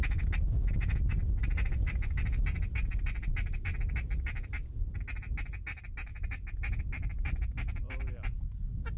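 A fast, rapid run of duck quacks, many per second, with short breaks about four and a half and eight and a half seconds in. Under it is a heavy wind rumble on the microphone.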